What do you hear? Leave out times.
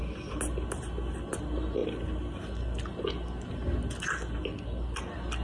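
Close-up mouth sounds of a person eating a Magnum ice cream bar: chewing and lip smacks with scattered sharp clicks.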